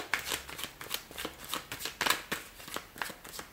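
Tarot cards being shuffled by hand: a run of quick, irregular soft clicks and slaps of card on card, loudest about two seconds in.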